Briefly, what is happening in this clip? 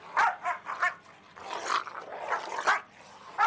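A dog barking repeatedly in short barks, often several in quick succession.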